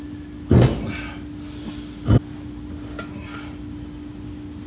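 Two metal-on-metal clanks of a socket wrench and breaker bar on a Ford 8.8 rear differential's pinion nut, a loud ringing one just under a second in and a smaller one about a second and a half later, as the nut is worked by hand for tightening.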